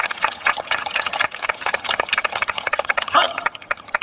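Audience applause: many irregular hand claps that thin out toward the end, with a short voice calling 'hai' a little over three seconds in.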